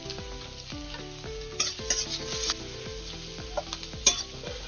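Chopped onion, garlic and green chillies sizzling in hot oil in an aluminium kadai. A metal spatula stirs and scrapes against the pan, with the sharpest scrapes about two seconds in and again just past four seconds.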